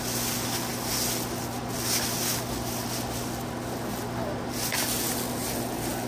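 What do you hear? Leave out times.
Busy grocery-store background: a steady low electrical hum under indistinct voices, with a few sharp clicks and crinkles as a plastic bag is handled.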